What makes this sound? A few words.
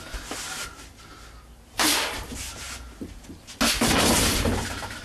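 punching bag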